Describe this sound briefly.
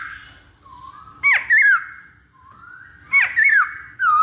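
Masked laughingthrush (poksay Hongkong) calling.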